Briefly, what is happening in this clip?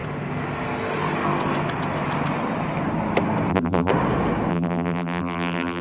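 A motor vehicle passing.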